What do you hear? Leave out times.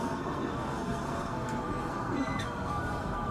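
A tram running along its rails, a steady rolling rumble with a faint constant whine and a few light clicks.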